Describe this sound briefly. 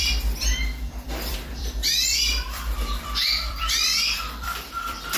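Caged canaries chirping, with many short high chirps that sweep downward.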